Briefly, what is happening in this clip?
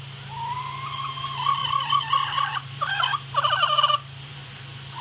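Laying hen in a nest box making drawn-out calls in two bouts as she lays her egg, over a steady low hum.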